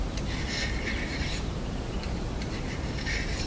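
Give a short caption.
Utility knife blade scraping along the cut edge of a ring of 4 in ABS pipe, deburring it: a few short scraping strokes with pauses between them.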